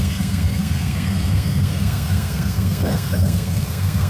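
Lamb spine pieces being stir-fried in a wok over a high gas flame, under a steady low rumble.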